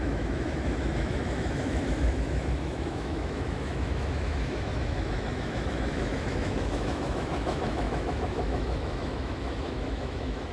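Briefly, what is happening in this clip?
Freight train of autorack cars rolling past at speed: a steady rumble of steel wheels on rail.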